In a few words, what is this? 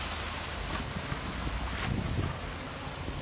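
rain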